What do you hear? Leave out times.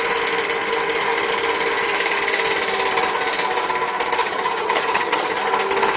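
Super 8 film projector running: a rapid, even clatter from the film-advance mechanism over a steady motor whine.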